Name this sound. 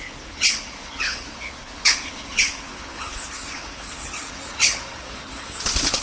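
bird wings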